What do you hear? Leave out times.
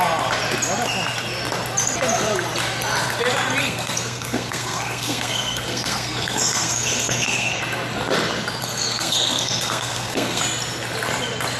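Table tennis balls clicking off paddles and tables in rapid, irregular strokes during rallies, several tables at once, over the steady chatter of voices in a large hall.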